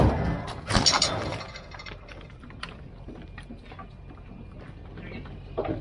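Cattle walking up a loading chute into a livestock trailer, their hooves clattering and thumping on the ramp and trailer floor. It is loudest from about half a second to a second in, then drops to scattered lighter knocks.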